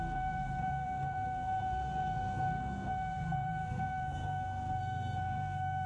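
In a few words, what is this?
crossing bell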